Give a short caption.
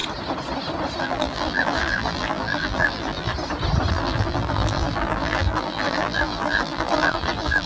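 A flock of wild ducks, mostly northern pintails, calling on the water: short high notes in quick runs, over a steady background of flock and water noise.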